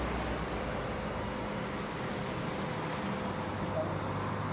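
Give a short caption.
Steady low rumble with an even hiss: background motor-vehicle noise.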